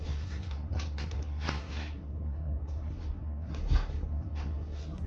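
Footsteps scuffing and shuffling with rustling handling noise: many short scrapes over a steady low rumble, and a soft thump about four seconds in.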